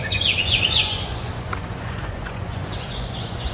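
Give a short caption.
Songbird calling in three quick runs of sharp, high whistled notes.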